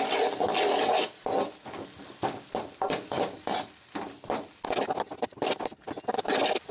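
A spatula scraping and knocking against an aluminium kadai as onion, capsicum, egg and ginger-garlic paste are stirred and sautéed in hot oil. It makes quick, irregular strokes, several a second, over the hiss of the frying.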